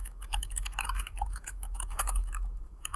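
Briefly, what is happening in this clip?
Typing on a computer keyboard: a quick, steady run of key clicks with a few brief pauses.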